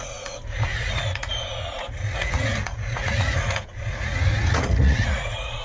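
Small battery-powered electric motor and plastic gears of a remote-control toy airliner whirring as it drives and turns on its wheels, with a thin whine that slides in pitch and a few sharp clicks, the loudest about four and a half seconds in.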